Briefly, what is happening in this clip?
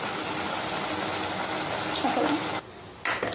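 Thick chana dal mixture bubbling and crackling steadily as it simmers down in a pan.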